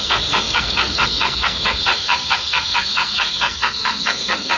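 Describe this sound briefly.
Sound-fitted N gauge model steam locomotive's sound decoder chuffing in a steady, even beat as it hauls its train.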